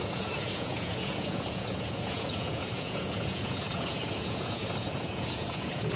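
Rumble and rattle of a slow-moving open vehicle ride, with a louder knock near the end before the sound cuts off suddenly.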